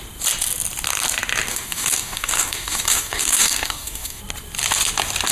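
Gift wrapping paper being torn and crumpled by a child's hands: irregular ripping and crinkling rustles, briefly pausing a little past halfway.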